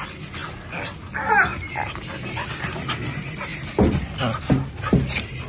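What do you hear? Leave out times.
Kangal shepherd puppies playing.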